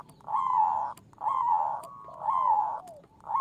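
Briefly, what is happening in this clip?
Zebra dove (perkutut) cooing.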